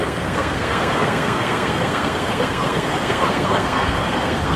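Steady, even rushing noise of a calm-sea ambience, with faint short chirps scattered through it.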